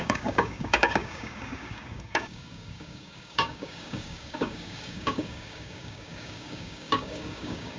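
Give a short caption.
Meat sizzling in an aluminium pot over a wood fire.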